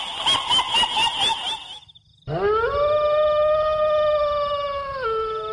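A high warbling chatter for about two seconds, then after a brief gap one long dog-like howl that rises at the start, holds steady, drops a step in pitch and fades out.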